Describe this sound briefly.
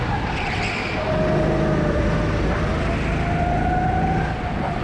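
Sodi 270 cc four-stroke kart engine heard onboard at racing pace.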